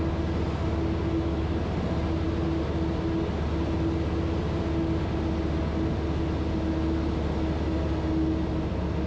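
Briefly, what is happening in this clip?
Diesel engine of a Western Star 4900SF heavy-haul tractor running at a steady, low speed: a constant deep drone with a steady hum over it, no revving. Heard close up from outside the cab beside the exhaust stack.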